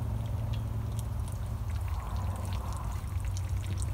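Water pouring and trickling from the shot plastic water jugs, growing louder from about two seconds in, over a steady low rumble.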